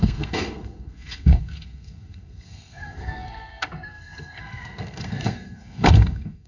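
A rooster crowing once, one long call sinking slightly in pitch, in the middle of the stretch. A few knocks come in the first second and a half, and a loud thump comes near the end.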